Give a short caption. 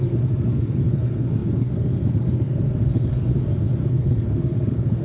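Steady low outdoor rumble, even and unbroken, with no distinct calls or knocks standing out.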